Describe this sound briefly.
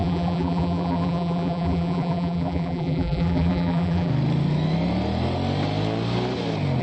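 Motorcycle engine running at a steady road speed, with wind noise.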